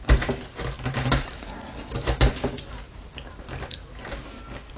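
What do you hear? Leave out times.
Knife shaving the wood casing off a pencil to bare its graphite core.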